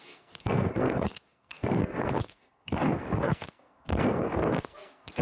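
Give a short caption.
A man breathing hard during a set of pull-ups.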